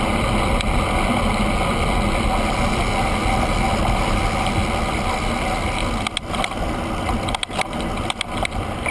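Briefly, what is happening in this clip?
Wind rushing over a handlebar-mounted camera's microphone on a road bike moving at speed, with tyre noise on asphalt.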